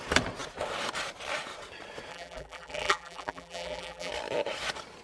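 A rag wiped around inside an ATV engine's open oil filter housing: irregular rubbing and scraping, with a few light knocks.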